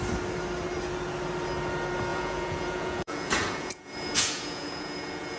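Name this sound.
hammer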